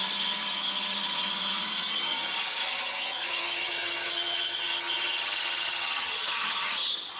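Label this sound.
router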